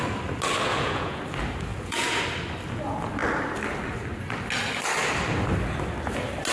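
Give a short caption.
Badminton rackets striking a shuttlecock in a rally.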